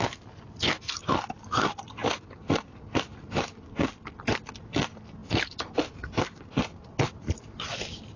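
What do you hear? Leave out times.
Frozen matcha ice topped with passion fruit pulp being bitten and chewed close to the microphone.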